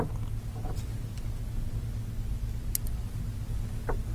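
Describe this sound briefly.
A few light clicks and taps from a small phone screen assembly and a precision screwdriver being handled while a screw is driven.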